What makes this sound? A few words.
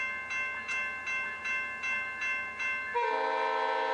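train horn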